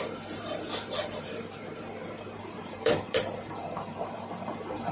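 Wooden spatula stirring a pot of simmering chickpea curry, scraping against the pot, with two sharp knocks a moment apart about three seconds in, the spatula striking the pot. A steady low hum runs underneath.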